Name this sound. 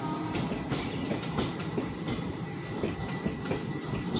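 diesel train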